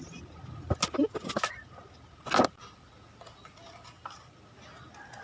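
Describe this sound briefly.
Sheets of thin folding paper rustling and crinkling as they are handled and torn into small pieces, with a few short sharp clicks.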